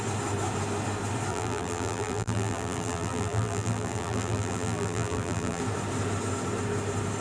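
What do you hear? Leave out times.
Steady, loud low hum of running machinery.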